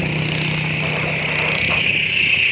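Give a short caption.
A vehicle driving on a road, heard from on board.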